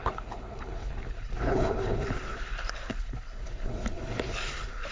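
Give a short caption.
Muffled underwater sound of a snorkeler swimming with the camera: rushing and gurgling water with low rumbling.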